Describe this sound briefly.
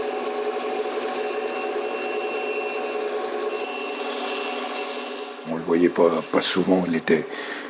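Electric band saw running, its steady hum fading in and growing gradually louder.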